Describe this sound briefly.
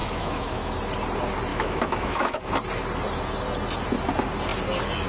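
Steady vehicle and road noise, with a few short knocks and clicks.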